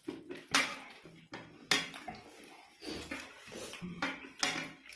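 Eating by hand: fingers mixing and scraping puffed rice with ghugni and beguni on ceramic plates, with a few sharp clinks against the plates and chewing. The loudest clink comes about half a second in.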